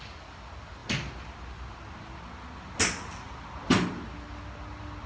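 Three sharp cracks of golf balls being struck by clubs, the last the loudest, over a steady low rumble.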